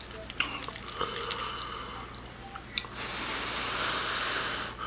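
Ramen noodles lifted out of a bowl with wooden chopsticks: small wet clicks and squishes. About three seconds in, a steady breathy hiss of someone blowing on the held-up noodles.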